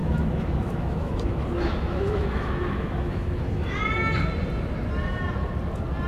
neoscenes: uni quad with ravens